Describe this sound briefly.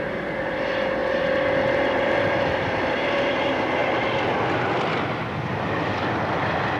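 Railtour train of a Class 33 diesel and a Class 73 electro-diesel locomotive with two 4TC sets running along the line.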